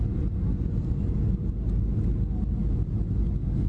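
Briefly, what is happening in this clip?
Steady cabin noise of a Boeing 737-400 on approach for landing, heard from a window seat beside its CFM56-3 turbofan engine.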